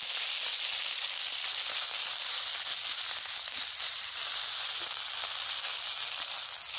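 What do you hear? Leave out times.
Steak searing in oil in a wrought iron skillet.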